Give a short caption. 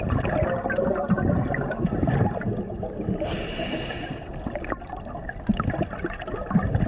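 Scuba diver breathing through a regulator underwater.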